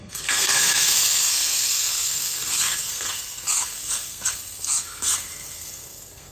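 Hot-oil tempering of mustard seeds and curry leaves poured into a pot of bisi bele avalakki, sizzling loudly from about half a second in and slowly dying away. A ladle then stirs the pot, knocking against it several times.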